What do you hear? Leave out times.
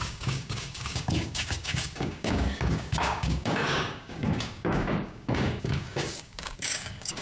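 Knocks and thumps.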